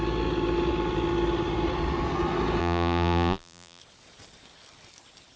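Proscenic M7 Pro robot vacuum running: a steady whirring hiss from its suction fan and brushes, with a few held tones. It cuts off abruptly about three and a half seconds in, leaving only a faint background.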